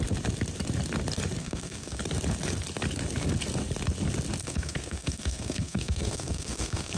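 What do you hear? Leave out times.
Ember fire crackling under a rack of beef ribs on a grate of bones: dense, fine crackles.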